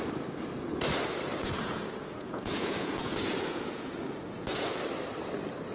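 Aerial fireworks shells bursting overhead with about eight sharp bangs at uneven intervals, over a continuous crackle.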